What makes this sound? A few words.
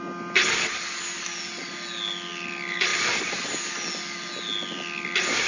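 miter saw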